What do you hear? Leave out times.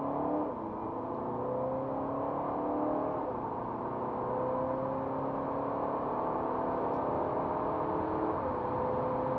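VW Passat B8's 2.0 BiTDI twin-turbo four-cylinder diesel under hard acceleration, heard from inside the cabin: the engine note climbs in pitch through each gear and steps down at every upshift.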